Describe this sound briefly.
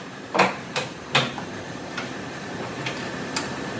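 Angle grinder cutting through a car's sheet-metal rear quarter panel, its pitch wavering with the load in several long passes with short pauses.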